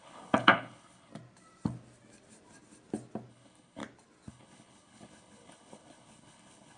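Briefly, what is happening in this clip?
Rolling pin rolling dough out into a thin round on a round wooden board, with soft rubbing and scattered light knocks.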